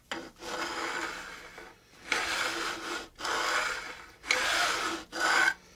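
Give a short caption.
A file drawn in long back-and-forth strokes over the metal frets of a guitar neck, rubbing and rasping, as the frets are dressed.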